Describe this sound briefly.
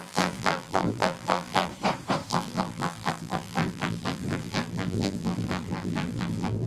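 Class 52 two-cylinder 2-10-0 steam locomotive working under load.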